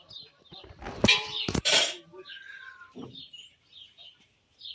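Small birds chirping over and over, high and short, with a loud rustling burst for about a second starting about a second in.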